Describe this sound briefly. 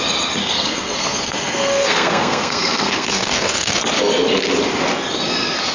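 Armadillos scratching and shuffling as they dig in soil and wood chips, a faint steady scraping.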